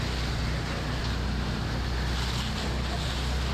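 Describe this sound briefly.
Fire hose nozzle spraying a full stream of water onto smouldering debris, a steady loud rushing hiss, over the steady low hum of an engine.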